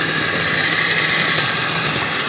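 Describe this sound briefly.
Hornby OO gauge model locomotive (Henry) running on its track with three coaches: a steady electric motor whir and wheel rumble.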